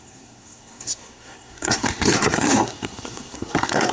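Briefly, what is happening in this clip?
Close handling noise.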